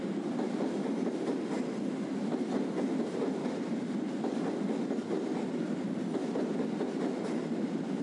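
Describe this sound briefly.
Wagons of a container freight train rolling past on the rails: a steady, continuous rumble of steel wheels on track.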